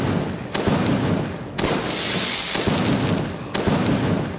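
Consumer fireworks cake, a Fun Club 24-shot cake, firing shells one after another, roughly one sharp bang a second, each dying away in a rumble. About two seconds in, a burst of crackling stars adds a dense crackling hiss.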